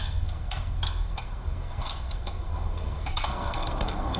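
Scattered light clicks and taps of small metal hardware being handled and fitted by hand as a heat shield goes onto a motorcycle exhaust mid-pipe.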